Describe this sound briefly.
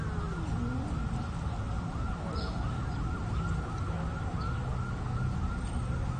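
Cats yowling while mating: low, drawn-out wails that waver and slide down in pitch. Under them run a steady low rumble and a fast, even pulsing tone.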